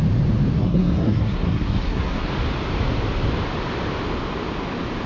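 Wind buffeting the microphone over the steady wash of ocean surf, with a heavy low rumble; it eases a little past the middle.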